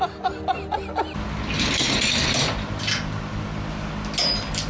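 A fast run of short snickering laughs, about five a second, for the first second or so. Then a few separate knocks and scrapes from a wheeled office chair being handled on a tile floor, with a brief high squeak near the end.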